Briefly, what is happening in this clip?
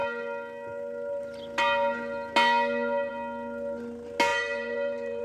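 Large bronze church bell, cast in 1972, ringing with repeated clapper strikes, each leaving a long ringing hum that carries into the next.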